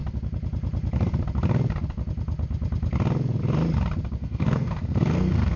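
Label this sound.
motorcycle engine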